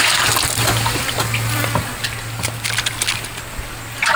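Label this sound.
water splash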